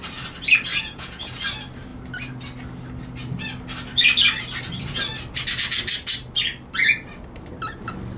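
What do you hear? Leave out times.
Small aviary birds fluttering their wings in repeated short bursts, with a few brief chirps between the bursts.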